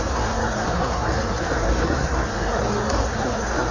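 Steady hiss-like background noise with a low hum underneath, even throughout.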